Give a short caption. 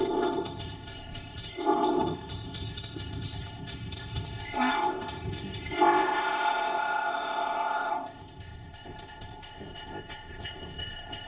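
Diesel locomotive air horn sounding over the regular clacking of a passing train's wheels.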